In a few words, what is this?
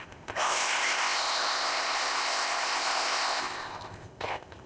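spray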